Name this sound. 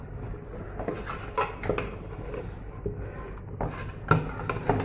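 ladle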